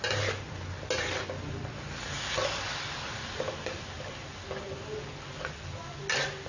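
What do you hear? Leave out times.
Metal ladle scraping and clanking against a steel wok as long beans and pork are stir-fried, in irregular strokes, over a steady sizzle of hot oil.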